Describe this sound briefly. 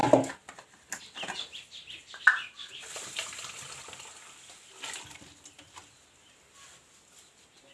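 Metal cooking pots and lids handled at a clay stove: scattered clinks, knocks and scrapes as a lid is lifted and cooked rice is scooped out of the pot.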